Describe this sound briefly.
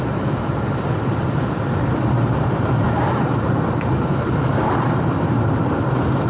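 Steady road and engine noise of a moving car, heard from inside the cabin: a continuous low rumble.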